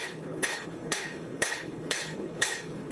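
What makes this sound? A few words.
hammer on anvil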